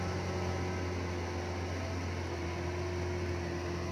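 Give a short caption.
Large off-road mining dump truck's diesel engine running at a steady speed as the truck drives along, a constant low hum with no change in pitch.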